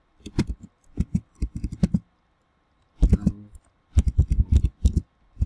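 Computer keyboard being typed on: irregular bursts of sharp key clicks, with a pause of about a second partway through.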